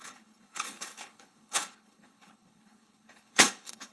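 Toner cartridge being pushed into an HP LaserJet P2015d laser printer with a series of plastic clicks and knocks. About three and a half seconds in comes the loudest event, a single sharp clack as the printer's top cover is shut.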